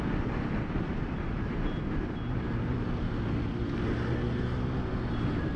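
Honda CG 160 Titan's single-cylinder four-stroke engine running steadily at road speed, around 80 km/h, mixed with wind and road noise. The engine's steady hum stands out more clearly in the middle of the stretch.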